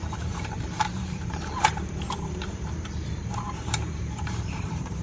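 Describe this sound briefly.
Scattered clicks and taps of a tin Voltes V robot toy being handled as its head is fitted on, over a steady low hum.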